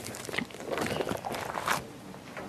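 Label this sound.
footsteps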